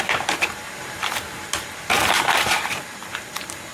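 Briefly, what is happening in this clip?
Plastic bag of frozen dumplings crinkling and rustling in irregular bursts as it is handled and shaken.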